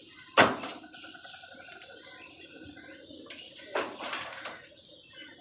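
House crows cawing: one loud, harsh caw just over half a second in, then a short run of caws about four seconds in, with fainter bird calls between them.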